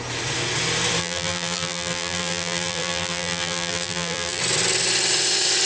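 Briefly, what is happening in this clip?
Wood lathe running as two parting cuts are made into a spinning wooden spindle, one with a narrow 1/16-inch parting tool and one with a 1/8-inch parting tool: a steady hissing, scraping cut over the lathe's hum.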